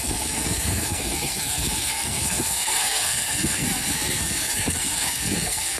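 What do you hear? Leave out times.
Water gurgling into a storm drain as leaf muck is raked off the grate with a small children's rake, with irregular scraping and splashing over a steady hiss. It is the sound of a clogged drain being cleared so the standing water can run away.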